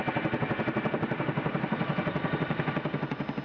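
Boeing CH-47 Chinook's tandem rotors beating in flight: a rapid, even pulse that fades a little near the end.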